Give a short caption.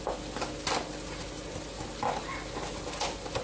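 A taco kit package being opened and handled: scattered light clicks and taps.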